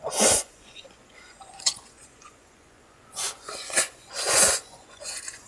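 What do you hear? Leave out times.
A person eating cup ramen noodles close up: several short slurps and chewing noises, with pauses between them.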